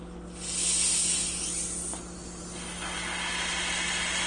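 Gas hissing out as the top of a glass bottle of heavily carbonated, second-fermented water kefir is eased open: a loud, high hiss for about a second and a half that cuts off suddenly. It is followed by a steady fizzing as foam rises out of the neck.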